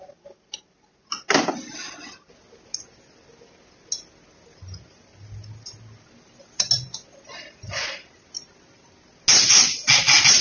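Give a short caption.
Light clinks of transmission parts being handled.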